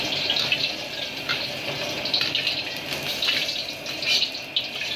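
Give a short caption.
Gas wok burner on a high flame hissing steadily under a wok of heating oil, with the oil crackling and a metal ladle scraping the wok as the oil is swirled.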